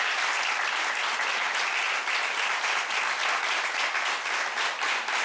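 A large seated audience applauding, many hands clapping in a steady dense patter.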